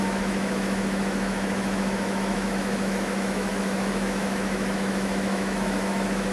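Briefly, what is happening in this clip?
Two coupled NS DM90 diesel multiple units idling at the platform: a steady drone with one strong, constant low hum and fainter steady tones above it.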